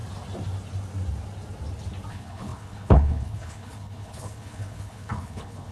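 Kitchen work sounds: a steady low hum with light clinks, and one sharp, loud knock with a brief ring about two and a half seconds in, made by something hard set down or struck at the counter or stove. A smaller click follows a couple of seconds later.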